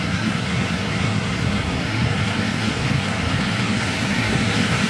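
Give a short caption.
John Deere X9 1100 combine harvester running steadily while harvesting corn, a continuous heavy engine drone.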